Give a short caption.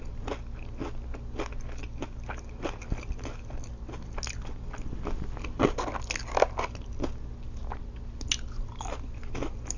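Close-miked chewing and biting of ketchup-dipped waffle fries and a chicken wrap: crunching with many short, crisp mouth clicks, over a steady low hum.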